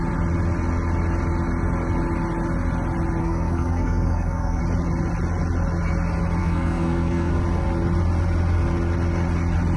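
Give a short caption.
Tour boat's engine running steadily, a low droning hum that keeps an even pitch.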